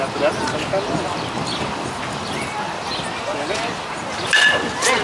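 A metal youth baseball bat striking a pitched ball about four and a half seconds in: one sharp ping with a brief ringing tone, over faint chatter of spectators.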